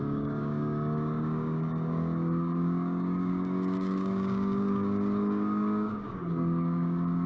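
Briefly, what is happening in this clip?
Race-track car engine heard from onboard, pulling hard with the revs climbing steadily.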